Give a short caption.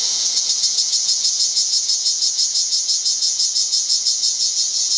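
Cicada singing: a continuous, high-pitched buzzing whine with a fast, even pulse running through it.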